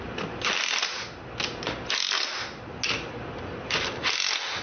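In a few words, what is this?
impact wrench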